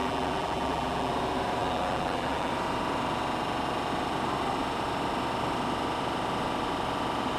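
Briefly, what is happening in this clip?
Laboratory shaking incubator running: a steady mechanical hum with several steady tones over a dense whir of fans and motor.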